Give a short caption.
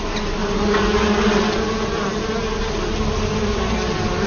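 A swarm of honeybees buzzing as they forage: a steady, slightly wavering hum of many wingbeats.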